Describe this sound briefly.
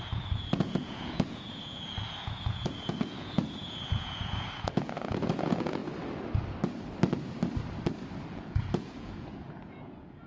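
Fireworks display.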